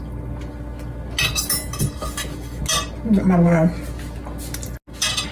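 A fork clinking and scraping against a plate while eating, a few sharp clinks with the loudest about two and a half seconds in.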